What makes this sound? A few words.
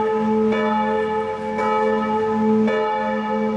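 fire engine siren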